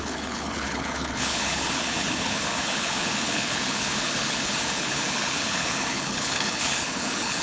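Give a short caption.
Oxy-acetylene torch flame hissing steadily as it heats copper pipe red-hot.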